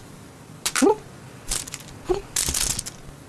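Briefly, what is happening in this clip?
Sticky tape being pulled off its dispenser roll and crinkling, in short ripping stretches among light taps. A few brief cat vocal sounds come in between.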